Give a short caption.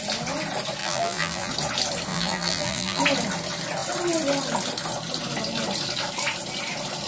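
Water running steadily from a tap, like a basin or bucket filling.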